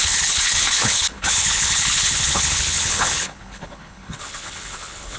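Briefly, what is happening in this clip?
Hand sanding a steel axe head with P800 wet-or-dry sandpaper.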